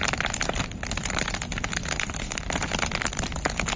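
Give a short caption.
Bonfire of old scrap wooden boards burning with tall flames, crackling densely and unevenly over a steady hiss.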